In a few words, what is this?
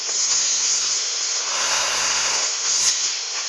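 hiss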